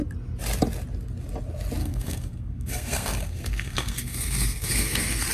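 Tissue paper and packaging rustling and crinkling as items are unpacked by hand, with a couple of light knocks. The rustle grows louder and hissier about halfway through.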